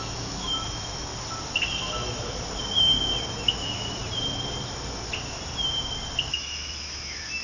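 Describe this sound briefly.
Outdoor ambience of a steady high insect drone.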